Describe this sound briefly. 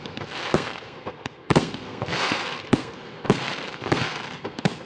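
Fireworks display: aerial shells bursting in a rapid run of sharp bangs, with a steady wash of noise between them.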